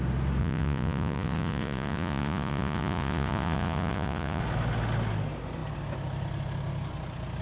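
Toyota LandCruiser 80 Series four-wheel drive's engine running with a steady low drone while driving a bumpy sand track. About five and a half seconds in, the engine note drops away and the sound gets a little quieter.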